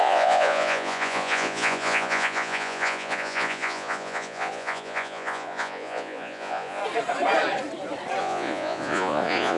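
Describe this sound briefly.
A group of men giving a loud drawn-out cheering shout.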